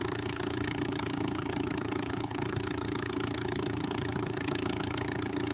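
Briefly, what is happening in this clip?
Bücker Jungmann CASA 1.131 biplane's piston engine and propeller running steadily at low power as it taxis on grass.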